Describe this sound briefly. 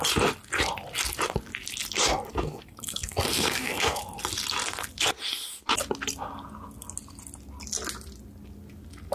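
Close-miked eating of sauce-glazed fried chicken: crunchy bites through the coated crust and wet chewing, in irregular clusters of crackles.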